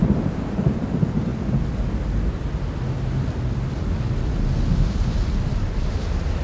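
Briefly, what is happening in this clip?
Steady rain with low rumbles of thunder.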